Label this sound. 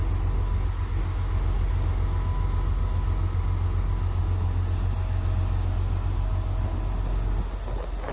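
ferry engine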